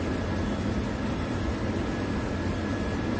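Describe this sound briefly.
Ship's engine-room overhead crane travelling to the right along its rail under its electric travel motor, over steady engine-room machinery noise.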